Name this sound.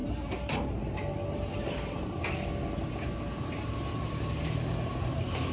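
spoon and bowl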